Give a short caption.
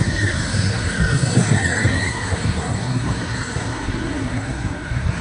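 Radio-controlled biplane's motor and propeller whining faintly, the pitch wavering up and down, under a low rumbling noise.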